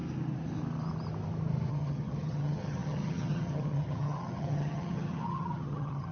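A motor vehicle's engine hum swelling to a peak about three and a half seconds in and then fading, as if passing by. A bird gives two short calls near the end.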